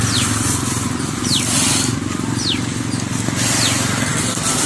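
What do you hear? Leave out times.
Rural outdoor ambience.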